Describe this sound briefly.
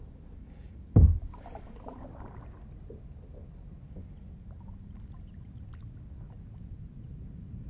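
Kayak paddling on calm water.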